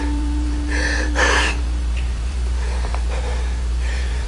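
A performer's heavy breathing: two short audible breaths about a second in, over a steady low electrical hum.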